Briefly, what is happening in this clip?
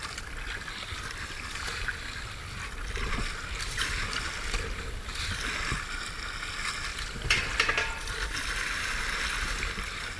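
Kayak being paddled.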